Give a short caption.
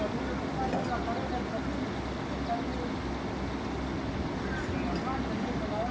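A crane's diesel engine running steadily with a low, even throb, under faint background voices.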